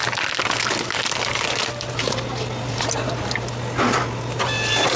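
Plastic food bag crinkling and rustling in gloved hands as white slabs are pulled out of it into a steel tray. A low steady hum runs underneath.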